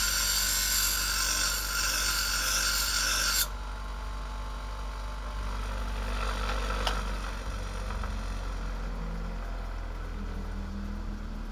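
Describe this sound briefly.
Einhell bench grinder running with a steady hum while the broken tip of an Opinel Outdoor knife's steel blade is ground back to a point on the wheel.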